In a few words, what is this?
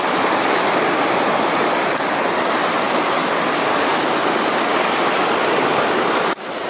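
river rapids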